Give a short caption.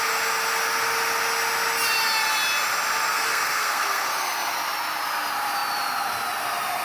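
Plunge router running and cutting into a wooden timber-frame beam to rough out a housing, its whine wavering in pitch as it bites.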